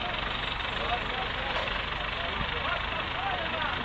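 A crane's engine running steadily, with several people's voices talking and calling out over it.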